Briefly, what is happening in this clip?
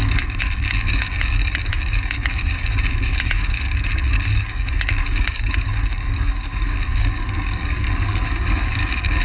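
Wind rushing over the microphone of a camera on a track bicycle moving at racing speed: a loud, steady low rumble, with tyre noise from the concrete track and scattered faint clicks.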